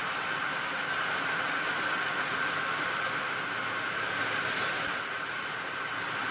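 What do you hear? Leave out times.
Polytek CBL 1000 plastic bag-making and film-welding machine running in production: a steady mechanical din with a constant high whine.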